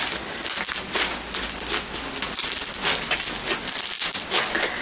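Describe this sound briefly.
Thick pink slime with foam beads being squished and stretched by hand, giving irregular crackles and small pops.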